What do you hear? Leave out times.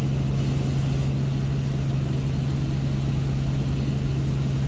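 Helicopter in flight: a loud, steady drone with a strong low hum that does not change.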